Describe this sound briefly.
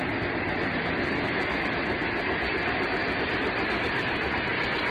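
Mil Mi-17 helicopter flying low and descending to land, its twin turbines and main rotor making a loud, steady rushing noise with a rhythmic rotor beat.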